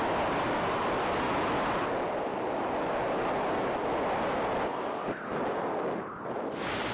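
Air rushing over a radio-controlled FPV plane in flight, picked up by its onboard camera as a loud, steady roar of wind noise with the motor and propeller underneath. The sound changes abruptly about one and a half seconds in and again about six and a half seconds in.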